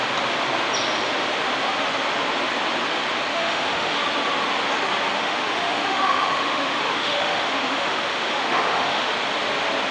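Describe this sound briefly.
Steady background hiss in a large room, with a few faint, indistinct short sounds.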